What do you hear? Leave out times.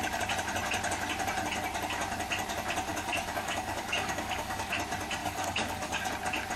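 Small L-9 thermo-acoustic engine running.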